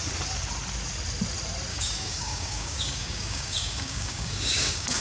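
Forest ambience: a short, high, falling chirp repeating about once a second over a low background rumble, with a rustle and a sharp click near the end.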